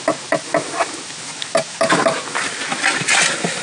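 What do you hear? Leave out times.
Light taps on a freshly laid brick, knocking it down into its mortar bed to level it.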